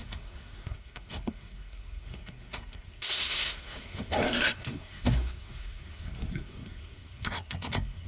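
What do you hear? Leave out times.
Handling noise from hands working small parts: scattered clicks and light metallic rattles, with several louder crackling rustles.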